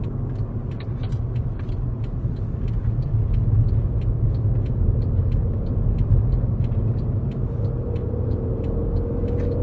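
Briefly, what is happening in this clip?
School bus engine and automatic transmission heard from inside the bus: a steady drone while cruising, with scattered light clicks.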